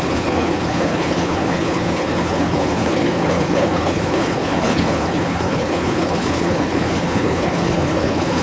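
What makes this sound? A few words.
background noise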